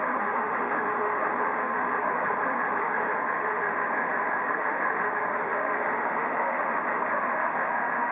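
A steady mechanical drone with faint steady whines, unchanging throughout.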